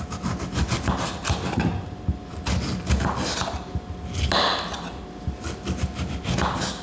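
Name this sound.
knife cutting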